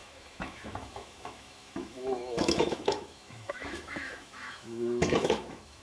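Goats bleating: one call about one and a half seconds in and another near the end, each under a second long. A few light knocks come before the first call.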